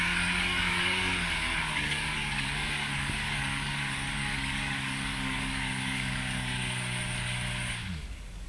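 Geo Tracker's engine revving high and held there, its pitch dipping once about a second in, with a steady hiss over it. The engine then drops away and stops suddenly near the end.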